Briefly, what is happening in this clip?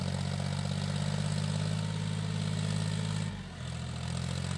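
John Deere 5045D tractor's three-cylinder diesel engine running steadily as it pulls a tine cultivator through wet paddy soil.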